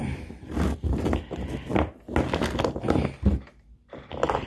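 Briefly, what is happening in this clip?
Clothespin pieces handled and set down on a tabletop during assembly: irregular sharp clicks and knocks with rustling between them.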